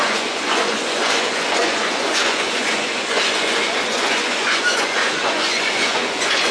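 Steel railway car rolling slowly along the track: the wheels clatter on the rails and give irregular clicks and knocks over a steady running noise.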